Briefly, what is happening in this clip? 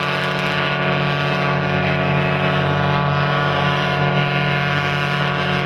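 Recreated ship's horn of the Great Lakes freighter Edmund Fitzgerald.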